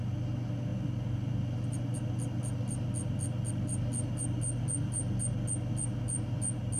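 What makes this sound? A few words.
cricket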